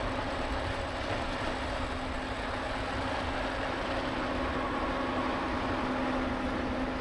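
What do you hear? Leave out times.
A John Deere S780 combine harvesting corn and a John Deere 8370RT tracked tractor with its grain cart, running together.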